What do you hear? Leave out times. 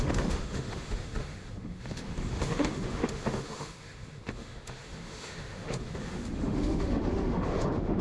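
GT Force Pro mountain bike riding down a dry dirt trail: tyres rolling over dirt and dry leaves, wind rushing on the microphone, and the bike rattling and clicking over bumps.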